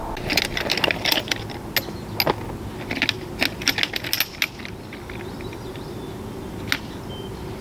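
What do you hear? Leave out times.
Shock-corded metal poles of a folding camp chair frame rattling and clicking together as they are unfolded and snapped into place.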